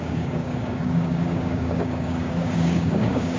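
Fishing boat's engine running steadily with a low hum while the boat moves through the water, with a rush of wind and water over it.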